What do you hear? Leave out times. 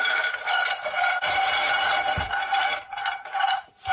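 Roasted almonds rattling and sliding in a frying pan as the pan is lifted off the hob and shaken, with a steady high ringing tone through most of it.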